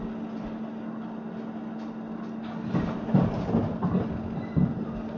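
Electric train running, heard from inside the carriage: a steady low hum over the running noise, with a cluster of knocks and clanks from about halfway through.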